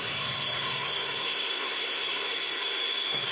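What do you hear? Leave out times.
Electric hand mixer running steadily with a constant high whine, its twin beaters churning a runny batter of sugar, oil and eggs in a glass bowl.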